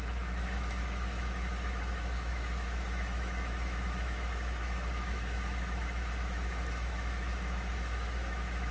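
Moored tugboat's diesel engine idling, a steady low hum that does not change.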